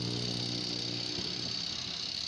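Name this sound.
brush cutter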